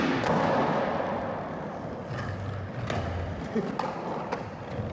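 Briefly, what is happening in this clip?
Skateboard wheels rolling on a smooth concrete floor, with repeated sharp clacks and thuds of boards striking the ground.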